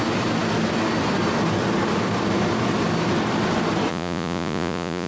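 Steady hum and rush of a subway train standing at a station platform with its doors open: a low drone under an even noise, with no sudden sounds.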